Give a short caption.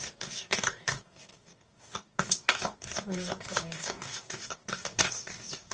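A deck of tarot cards being shuffled by hand: a run of quick, irregular card clicks and slaps.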